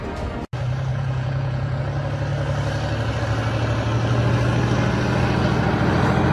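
Heavy vehicle engine running steadily: a deep, constant hum over a broad rumble that grows slowly louder. It comes in after a brief break just under half a second in.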